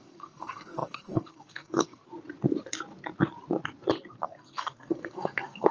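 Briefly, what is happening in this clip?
Close-miked eating sounds: wet mouth clicks and lip smacks from chewing, with rice being worked by hand.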